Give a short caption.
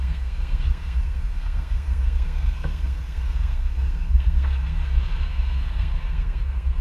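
Wind buffeting the microphone, a steady, gusting low rumble, over the hiss of surf breaking against the pier.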